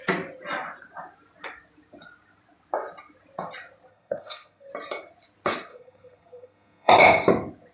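Wooden spatula scraping thick barfi mixture out of a non-stick kadhai onto a steel plate: scattered short scrapes and light knocks of wood on metal, with a louder clatter of the cookware near the end.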